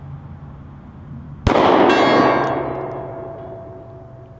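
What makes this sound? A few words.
steel target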